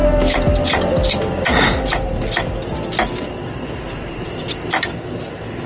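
A Chinese cleaver slicing lotus root into thin rounds, the blade knocking on the cutting board in a steady rhythm of about two and a half cuts a second. The cutting stops about three seconds in, followed by two more knocks about four and a half seconds in.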